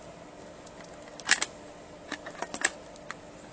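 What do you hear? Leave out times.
Light clicks and taps of multimeter test probes being handled and set against a motherboard.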